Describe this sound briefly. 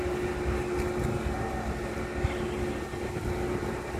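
Heavy construction machinery, most likely the crawler crane's diesel engine, running steadily with a constant droning hum while the crane holds a gantry beam section aloft. A few brief low thumps, likely wind or handling on the microphone, come through at times.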